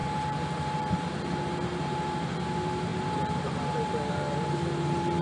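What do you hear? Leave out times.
Steady cabin hum inside a parked Boeing 787-8.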